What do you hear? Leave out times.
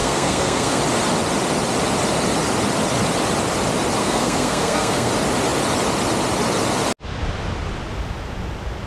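Rushing water of a mountain waterfall, a loud, steady noise of falling water.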